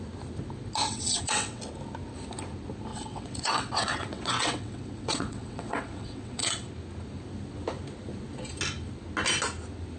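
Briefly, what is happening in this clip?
A ring-pull tin can being opened.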